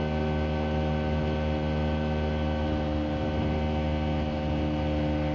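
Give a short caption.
Outboard motor running steadily at cruising speed, a constant droning hum with a steady pitch.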